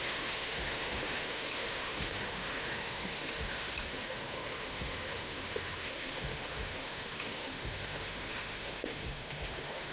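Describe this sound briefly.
Chicken pieces frying in an aluminium pot: a steady sizzle while a wooden spoon stirs them.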